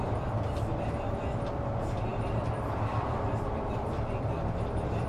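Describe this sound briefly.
City bus cabin while the bus is driving: steady engine hum and road noise, with scattered small clicks and rattles from the bus's fittings.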